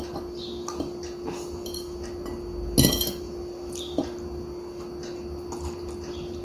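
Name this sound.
fork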